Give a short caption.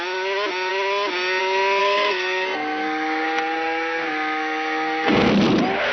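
Racing car engine revving, its pitch climbing and dropping again and again as if through gear changes, with stretches of tyre squeal.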